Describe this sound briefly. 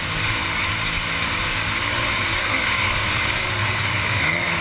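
Honda motocross bike's engine racing at high revs, heard close from a camera on the bike.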